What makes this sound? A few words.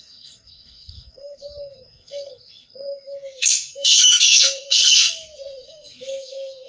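partridge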